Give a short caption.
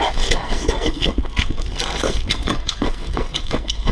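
Close-miked wet chewing and mouth smacking while eating braised lamb sausage, dense with small clicks throughout.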